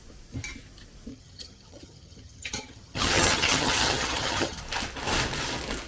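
A few faint small clicks of eating, then from about three seconds in a plastic packaging bag crinkling and rustling loudly as it is grabbed and opened.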